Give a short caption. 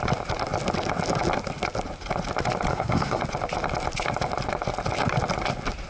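Siberian husky's paws and claws pattering on wooden boardwalk planks in a fast, continuous run of taps, picked up close by a camera strapped to the dog's back.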